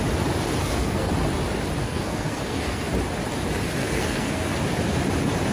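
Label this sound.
ocean waves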